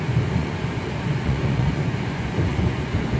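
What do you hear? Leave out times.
Ride noise inside a Moscow Metro 81-765.2 'Moskva' car running between stations: a steady low rumble from the wheels and running gear, with a few brief louder bumps.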